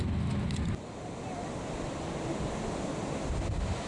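Wind buffeting the microphone with a low rumble, cut off abruptly about half a second in. A fainter, steady outdoor hiss of wind follows.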